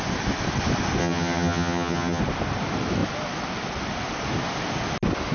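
Wind buffeting the camcorder microphone over the steady wash of surf on a beach. The sound drops out for an instant near the end, at a cut in the recording.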